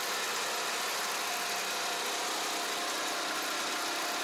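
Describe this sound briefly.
Small engine of a tracked tobacco-field machine running steadily at constant speed, loud and close, with a steady even tone throughout.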